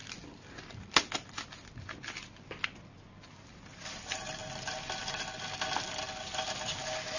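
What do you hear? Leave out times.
Clear plastic piping bag crinkling as it is handled and squeezed.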